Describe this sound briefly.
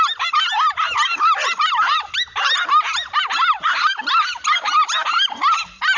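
Several dogs barking and yelping over one another without pause, high-pitched, as they hold a tegu lizard at bay.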